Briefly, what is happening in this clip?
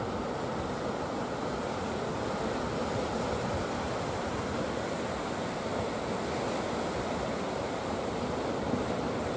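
Heavy ocean surf: big waves breaking and washing in, a steady rushing noise that never pauses.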